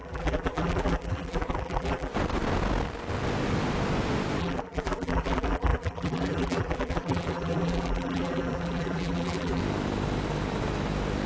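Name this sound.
FPV video link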